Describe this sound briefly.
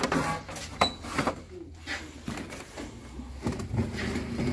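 Stacked plastic bowls, trays and plates being handled and shifted on a shelf.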